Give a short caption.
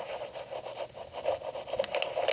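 Amplified scratching and scraping of a lock pick working the rotors of an EVVA MCS magnetic lock, coming in uneven bursts with a few sharper clicks.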